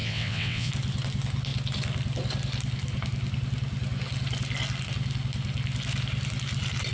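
Pieces of glutinous rice cake (ulen) deep-frying in a wok of oil, sizzling with scattered crackles, while a metal spatula now and then clicks against them and the pan. A steady low hum runs underneath.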